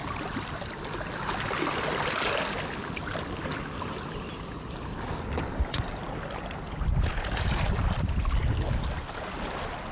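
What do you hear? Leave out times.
Small waves lapping against a rocky shoreline.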